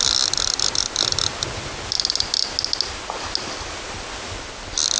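Fly reel's click-and-pawl ratchet buzzing, then clicking in short quick bursts, as line runs on or off the reel while a salmon is being played.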